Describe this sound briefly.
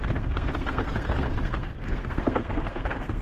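Downhill mountain bike ridden fast down a dirt trail: tyres rolling over dirt and stones and the bike rattling and knocking over bumps, under a steady heavy rumble of wind buffeting the microphone.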